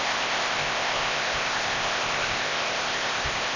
Towson, MD, USA - Over the Water
Boom pole held out over the waterfall of the dam at Lake Rowland.
28 November 2016, 13:59